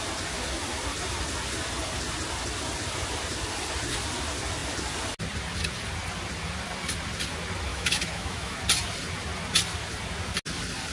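Heavy rain falling steadily, with a few sharp clicks in the second half and two brief dropouts where the sound cuts.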